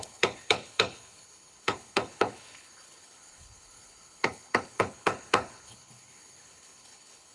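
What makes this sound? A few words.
hammer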